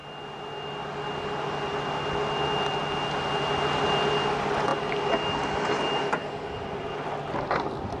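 Outdoor background noise: a steady low hum under a rushing noise that builds over the first few seconds. A thin high whine fades out about two-thirds of the way through, and there are a few light clicks and knocks.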